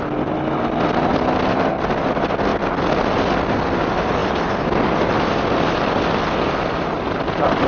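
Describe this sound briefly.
2007 Triumph America's 865cc parallel-twin engine running under way, with wind rushing over a helmet-mounted microphone.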